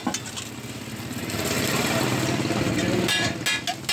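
Beaten egg poured onto a hot flat metal griddle, sizzling as it spreads. Sharp metallic clinks of a steel spatula and mug against the griddle come near the start and twice about three and a half seconds in.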